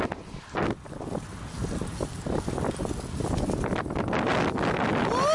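Wind buffeting the microphone of a camera on a moving bicycle: a loud, steady rush broken by many short knocks and bumps.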